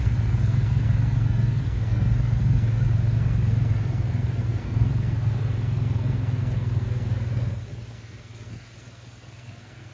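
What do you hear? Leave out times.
Tuk-tuk's motorcycle engine running steadily, heard from the passenger seat, with passing traffic on a wet road.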